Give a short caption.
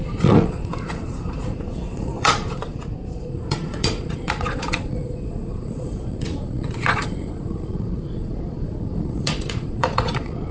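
Handling noise from a Sony ICF-J40 portable radio's plastic casing: scattered clicks and knocks as it is turned over on a wooden table and its battery compartment is worked at.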